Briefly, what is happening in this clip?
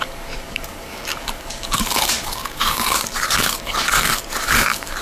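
A person biting and chewing a Double Stuf Oreo cookie.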